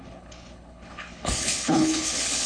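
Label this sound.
pouring liquid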